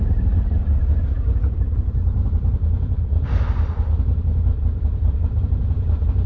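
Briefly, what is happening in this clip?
Can-Am ATV engine running, a steady low rumble, with other engines of the riding group nearby.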